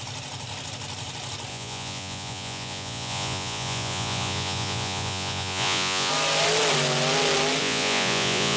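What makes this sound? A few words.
monster truck engine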